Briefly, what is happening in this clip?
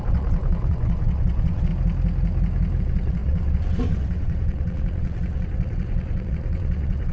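An engine idling steadily, a low hum with a fast pulsing beat that starts abruptly and slowly fades, with a couple of faint knocks.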